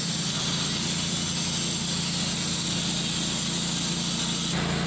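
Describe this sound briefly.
Wood-Mizer band sawmill running on its Kohler engine, the band blade sawing through a white oak log.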